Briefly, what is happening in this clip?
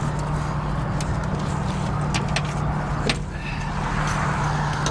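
Rollback tow truck's engine running steadily at idle.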